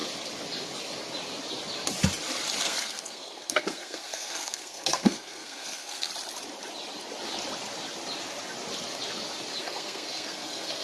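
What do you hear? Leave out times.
Shallow rocky stream running steadily.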